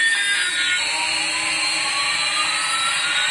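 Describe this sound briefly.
Small coaxial toy RC helicopter hovering, its rotors making a steady whirring hiss.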